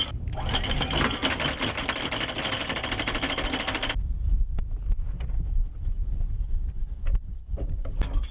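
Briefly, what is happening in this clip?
Electric anchor windlass letting out chain, the chain rattling rapidly over the gypsy in two runs.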